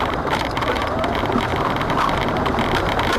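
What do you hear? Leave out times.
Jeep Wrangler driving over rough, muddy ground, heard from inside the cab.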